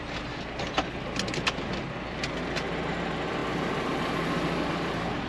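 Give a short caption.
John Deere 6430 tractor engine running steadily.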